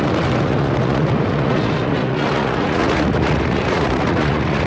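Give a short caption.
Tank gun and artillery fire: a dense, continuous run of booms and rumbling.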